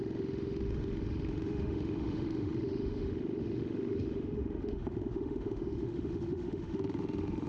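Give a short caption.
A mini dirt bike's small engine running as it rides along the road, with wind rushing over the microphone.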